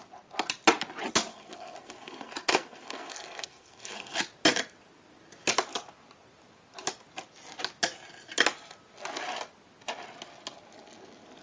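Fingerboard working a homemade fingerboard park: an irregular string of sharp pops, clacks and landings from ollies and flip tricks, broken by a few short scraping grinds and slides along the rails and ledges.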